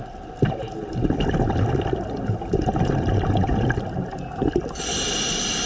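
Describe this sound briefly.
Scuba regulator breathing underwater.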